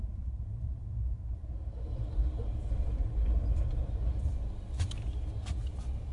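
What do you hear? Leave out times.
Express train running at speed, heard from inside the air-conditioned passenger coach as a steady low rumble.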